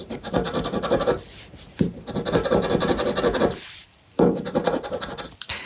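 A round scratcher disc rubbing the coating off a Cashword scratch card's letter panel in quick, short strokes, in two runs. A single sharp tap comes about four and a half seconds in, followed by a few lighter scrapes.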